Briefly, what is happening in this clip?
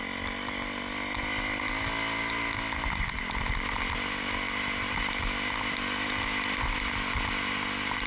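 Yamaha YZ426F's four-stroke single-cylinder engine running under way off-road, its pitch rising and falling with the throttle and gear changes. Wind buffeting and bumps thump on the helmet-mounted microphone.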